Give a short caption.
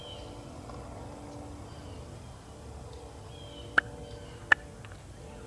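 Four short, sharp turkey clucks in two pairs.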